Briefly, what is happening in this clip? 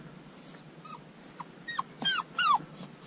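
Hunting dogs at a mink den under rocks.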